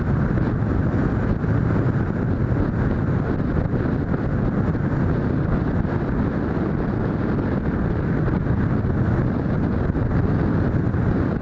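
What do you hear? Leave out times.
Steady wind rush and tyre-on-asphalt road noise of a car cruising along a highway, picked up by a camera mounted outside on the hood.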